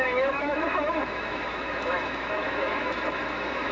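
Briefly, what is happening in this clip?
Galaxy DX2547 AM/SSB CB base station receiving on AM: steady static through its speaker.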